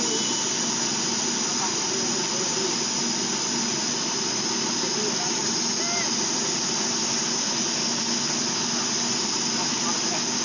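Steady outdoor background: a constant high-pitched hiss over a low even rumble, with a few faint short chirps.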